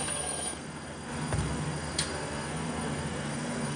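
Milwaukee Fuel cordless driver spinning a small screw with a high whine for under a second, then stopping. A dull thump and a sharp click follow about a second later, over a steady fan hum.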